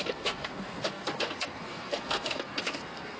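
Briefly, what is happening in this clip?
Quick, irregular metallic clicks and clinks of a hand socket wrench and bolts as the running board's mounting bolts are threaded in and tightened.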